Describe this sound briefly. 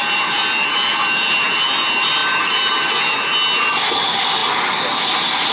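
Battery-powered Thomas toy train running on blue plastic track: a steady motor whirr with the rattle of its wheels and carriages.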